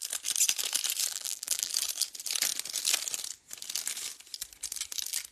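Foil wrapper of a baseball card pack being torn open and crinkled by hand: a continuous crackly crinkling made of many small tears and clicks, easing briefly about three and a half and four and a half seconds in.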